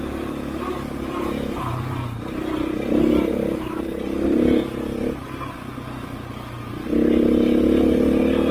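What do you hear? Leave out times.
KTM 500 EXC single-cylinder four-stroke enduro bike being ridden.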